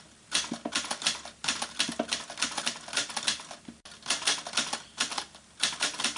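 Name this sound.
clicking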